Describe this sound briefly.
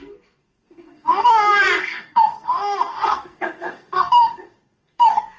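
A baby laughing in a string of short, high-pitched bursts and squeals with brief pauses between them.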